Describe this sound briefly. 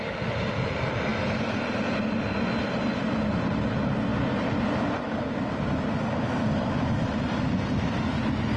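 The twin General Electric GE90-115B turbofans of a Boeing 777-300ER running as the airliner taxis and lines up on the runway: a steady jet noise.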